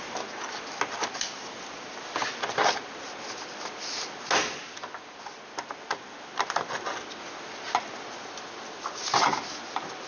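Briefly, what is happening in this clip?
Plastic push-pin retainer buttons being pried out of a Nissan Versa's plastic radiator core support cover with a trim tool.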